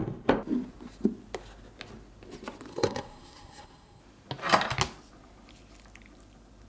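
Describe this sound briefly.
Dishes and glassware being handled on a table: a scattered series of separate clinks and knocks, a few of them ringing briefly like glass or ceramic.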